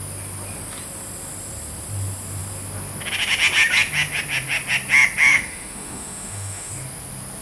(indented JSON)
{
  "title": "545台灣南投縣埔里鎮成功里種瓜路113號 - 藏機閣的第一聲",
  "date": "2015-09-16 00:49:00",
  "description": "Dendrocitta formosae, Birds singing in the ground.",
  "latitude": "23.95",
  "longitude": "120.89",
  "altitude": "548",
  "timezone": "Asia/Taipei"
}